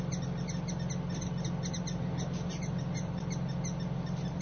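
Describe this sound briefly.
Rapid, irregular series of sharp, very high-pitched chip notes, typical of a hummingbird calling.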